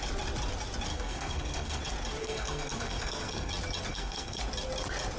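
Wire whisk beating egg yolks in a glass bowl in quick, even strokes, a rapid steady clicking, while oil is streamed in to build a mayonnaise-style emulsion (aioli).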